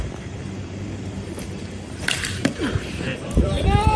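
An aluminium baseball bat striking a pitched ball: one sharp, ringing ping a little over two seconds in, followed by a smaller click. Voices begin shouting near the end.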